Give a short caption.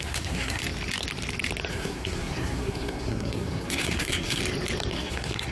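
Several cats crunching dry kibble from a metal plate: a dense run of irregular crunches and clicks.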